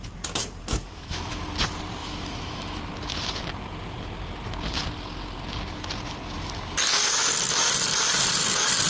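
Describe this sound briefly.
Welding on a steel gear tooth.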